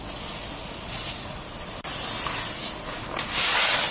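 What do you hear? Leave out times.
Pot of water at a rolling boil, bubbling and hissing.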